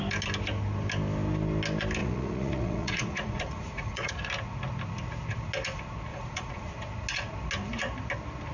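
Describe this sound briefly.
Ratcheting box-end wrench clicking in short, irregular runs as it is swung back and forth, tightening a mounting bolt on a clutch slave cylinder.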